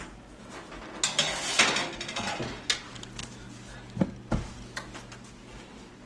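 Kitchen handling noises: a rustle about half a second in, then a few separate knocks and clinks of dishes and cookware, the loudest two thudding about four seconds in.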